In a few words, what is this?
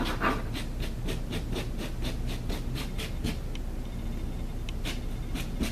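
plastic wrap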